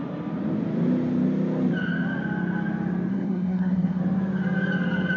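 Car tyres squealing in two spells of about a second each, over the low, steady rumble of the car's engine.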